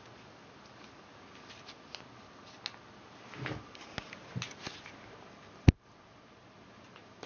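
Close handling noises: scattered rustles and small clicks from a cat licking a squeeze-tube treat held in a hand, thickest about three and a half to four and a half seconds in, with one sharp knock about five and a half seconds in.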